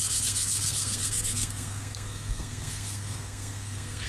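Hands rolling a piece of fresh pasta dough back and forth on a floured worktop to shape it into a sausage: a quick, even rubbing rhythm of several strokes a second that stops a little under two seconds in.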